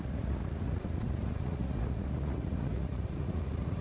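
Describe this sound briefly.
Steady wind rush over a GoPro microphone on a moving Yamaha Tracer 7 motorcycle, with the bike's 689 cc parallel-twin engine running underneath.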